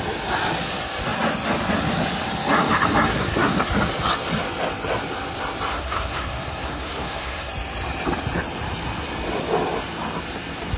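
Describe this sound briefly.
Hyundai HYB80 pressure washer running, its high-pressure jet hissing steadily as it sprays the car's wheels and body panels.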